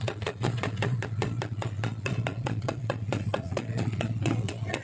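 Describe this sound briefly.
A small engine running steadily at idle.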